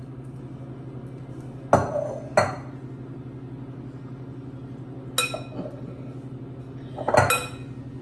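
Glass mixing bowl and silicone spatula knocking against a glass baking dish as batter is scraped out and spread: four short clinks, one of them ringing briefly, over a steady low hum.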